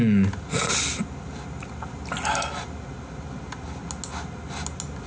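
Someone eating: a short breathy hiss about a second in, then faint, scattered clicks and chewing sounds.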